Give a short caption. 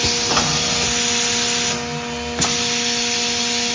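D&K Europa System B2 laminating machine running steadily: a constant motor hum and hiss.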